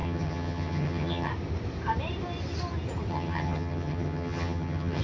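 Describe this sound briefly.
A city bus engine and road noise heard from inside the moving bus, a steady low drone.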